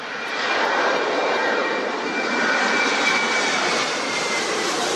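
Boeing 737's CFM56 turbofans at takeoff power as the jet climbs out close overhead: a loud jet roar that swells about a second in, with a high whine that drops slightly in pitch as it passes.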